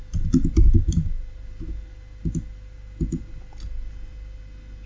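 Computer keyboard being typed on: a quick run of keystrokes in the first second, then a few scattered key presses.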